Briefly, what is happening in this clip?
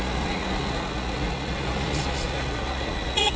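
KTM Duke 250's single-cylinder engine running while the bike is ridden, under heavy wind rush on the microphone; the engine note shifts slightly in pitch.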